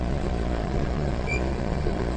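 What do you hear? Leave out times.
John Deere tractor's diesel engine running steadily while its rear remote hydraulic outlets are pressure-tested through a gauge.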